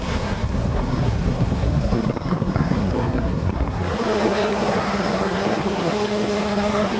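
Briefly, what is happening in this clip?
DJI Phantom quadcopter's motors and propellers buzzing in flight, heard from its own onboard camera.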